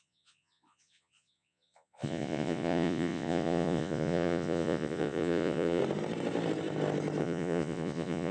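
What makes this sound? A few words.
chainsaw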